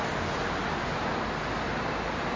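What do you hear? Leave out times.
Steady roar of city road traffic, a dense wash of tyre and engine noise from a busy multi-lane avenue.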